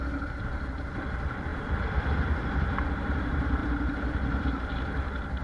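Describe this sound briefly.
Honda NC750X motorcycle's 745 cc parallel-twin engine running at low, steady speed, its note rising and easing slightly a few times, with a continuous low rumble from riding over cobblestones.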